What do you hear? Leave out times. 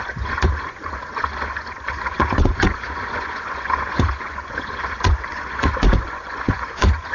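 Kayak paddle strokes splashing and water rushing along the hull of a slalom kayak, heard from the bow deck.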